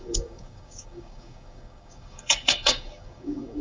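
Three quick, sharp clicks about a fifth of a second apart, a little past halfway, in an otherwise quiet room.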